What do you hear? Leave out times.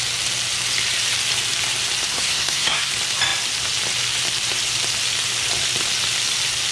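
Scallops searing in smoking-hot oil in a stainless steel sauté pan, a steady sizzle that grows louder in steps as more scallops are laid in one by one.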